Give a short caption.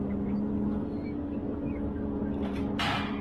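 Ponsse Elephant forwarder's diesel engine running with a steady hum while its crane loads logs.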